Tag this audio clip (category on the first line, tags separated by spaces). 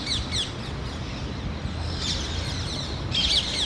Soundscapes > Urban
3D ambisonics binaural birds spatial